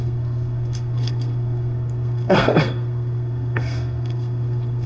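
A short, sputtering burst of laughter about two and a half seconds in, over a steady low electrical hum.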